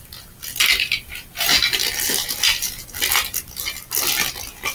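Plastic toy letters being handled and sorted through: quiet, scattered clicks, clatters and rustles, on and off.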